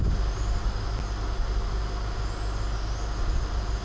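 Steady low background hum and rumble, with a brief low thump just after the start.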